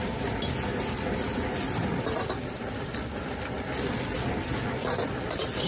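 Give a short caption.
Stir-frying in a wok over a strong gas burner: a steady hiss of flame and sizzling food, with a metal ladle clanking and scraping against the wok at irregular moments as the food is tossed.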